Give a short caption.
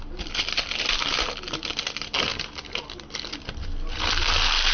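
Trading-card pack wrappers being torn open and crinkled by hand, in a series of rustling bursts with brief pauses between them.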